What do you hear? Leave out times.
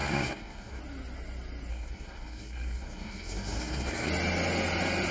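HIFOUNE C Series gasoline forklift engine running, speeding up and dropping back to idle in turn. In its busier middle stretch.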